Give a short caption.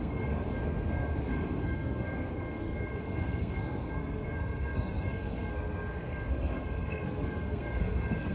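CN autorack freight cars rolling past, a steady rumble and clatter of steel wheels on the rails. Over it the grade-crossing warning bell rings as a steady high tone.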